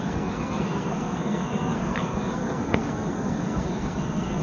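Outdoor pond ambience: a steady low rumble on the microphone under a faint, steady high insect hum, with two faint clicks about two and three seconds in.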